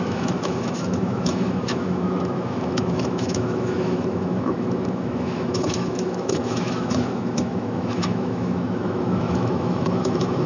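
LEGO Technic plastic pieces clicking and rattling as they are handled and pressed together, with a few sharper snaps about five and a half seconds in and again near the end, over a faint steady hum.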